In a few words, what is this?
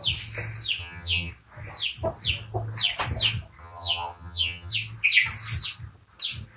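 animal chirps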